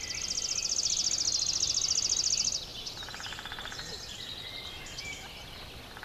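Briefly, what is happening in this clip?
Mixed songbird chorus: several birds singing and calling over one another in short phrases and chirps.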